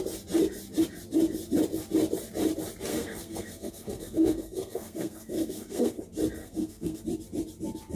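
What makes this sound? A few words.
eraser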